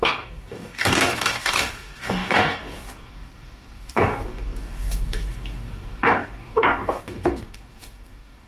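Scattered soft clicks and rustles of oracle cards being handled and drawn from the deck, a dozen or so irregular light taps over several seconds.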